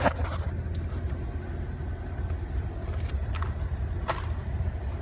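Steady low hum of a car idling, heard inside the cabin, with a few short knocks and rattles as a plastic drink cup is handled in the cup holder.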